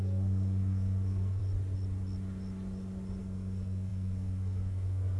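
A steady low motor hum at one unchanging pitch with overtones, holding level with small swells.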